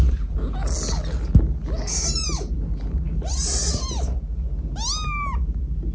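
Tiny black British Longhair kittens mewing: three thin, high-pitched mews about a second and a half apart, each rising then falling, after a fainter one about a second in.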